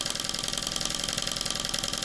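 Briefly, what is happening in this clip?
A small model live-steam engine, a single-cylinder vertical kit engine, running fast under full boiler pressure with a rapid, even mechanical beat and rattle. It is rebuilt with its steam and exhaust ports now correctly connected, and it runs properly.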